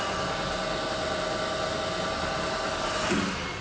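Milling machine spindle running as a drill bores deeper into the end of a gear motor's shaft: a steady whine. About three seconds in there is a short knock, and the sound winds down.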